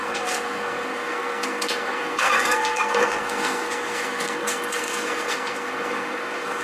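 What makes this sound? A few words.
handling noise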